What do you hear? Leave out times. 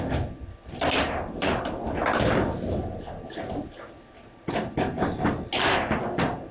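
Table football (foosball) table in play: the ball struck by the plastic figures and bouncing off the table walls, with the rods knocking, in an irregular series of sharp knocks and bangs that come in quick clusters.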